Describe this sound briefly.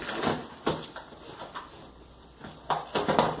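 Packing tape being cut and torn from a cardboard shipping box, with scraping, ripping and cardboard rustling in repeated bursts.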